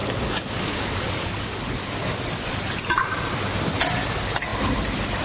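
Small clinks and knocks of altar vessels (chalice and glass cruets) being handled on the altar, four light strikes, the loudest about halfway with a short ring, over a steady hiss.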